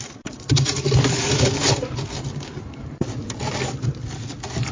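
Plastic soft-drink bottles being pushed into a frost-lined freezer compartment: faint knocks, clicks and scraping as they rub against the frost and each other.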